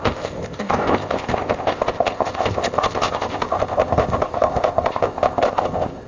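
Lidded plastic salad container shaken hard in both hands, the salad rattling and clattering inside in a fast, even rhythm that stops near the end.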